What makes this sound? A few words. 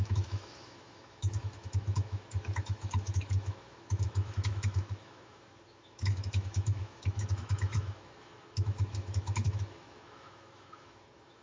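computer keyboard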